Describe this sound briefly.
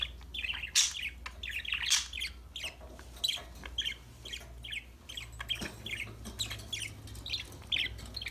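Two budgerigars chattering and warbling: a dense, continuous stream of rapid high chirps and squeaks.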